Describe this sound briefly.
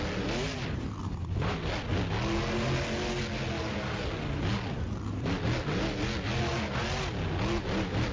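Monster truck engine revving hard up and down, over and over.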